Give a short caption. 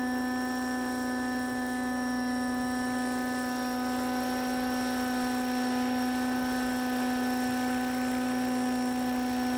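Raptor 90 SE radio-controlled helicopter with an O.S. nitro engine, wearing an Agusta A109 scale body, hovering. The engine and rotors hold a steady, high-pitched whine at one constant pitch.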